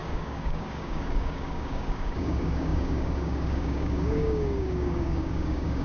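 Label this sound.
wind and water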